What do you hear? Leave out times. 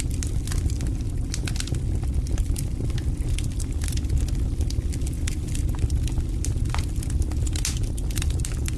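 Wooden spoon stirring and scraping dry maize flour being toasted in an aluminium pan, with scattered crackles and clicks over a steady low rumble.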